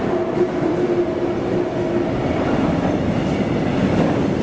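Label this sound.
freight train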